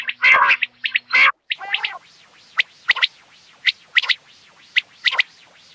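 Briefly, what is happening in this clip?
Common quail calling.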